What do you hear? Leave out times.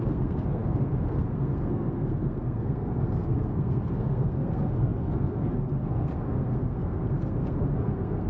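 Steady cabin drone of an Airbus A330-900neo in cruise: the Rolls-Royce Trent 7000 engines and airflow heard inside the passenger cabin as a constant low hum.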